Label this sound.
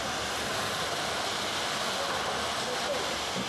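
street traffic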